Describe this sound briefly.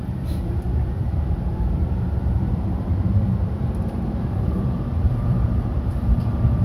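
Tram pulling away from a stop, heard from inside the car: a low running rumble that grows louder as it gathers speed.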